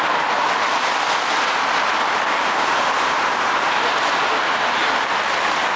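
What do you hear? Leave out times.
Steady city street traffic noise at night, a continuous rush of engines and tyres.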